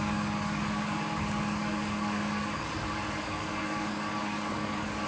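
Steady mechanical hum, like a fan or household appliance running, with a low tone that drops out about two and a half seconds in.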